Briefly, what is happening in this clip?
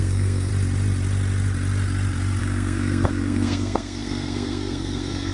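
Suzuki GSX-R sportbike's inline-four engine idling steadily through an aftermarket carbon slip-on exhaust.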